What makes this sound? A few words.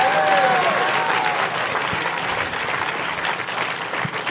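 applause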